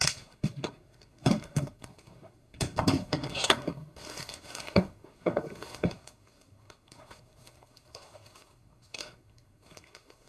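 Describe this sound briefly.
Handling noise.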